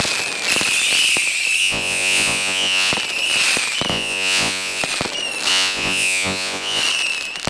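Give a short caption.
Fireworks: a continuous shrill whistling from whistlers, wavering around one pitch with short falling swoops, over a dense run of sharp bangs and crackling from firecrackers and salutes.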